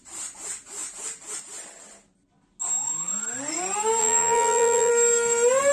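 Rasping pulses about three a second, then after a brief gap a 2212 2450KV brushless motor spinning up with its propeller: a loud whine that rises in pitch, holds steady, then rises again near the end as the throttle is opened further, with a thin high whistle over it.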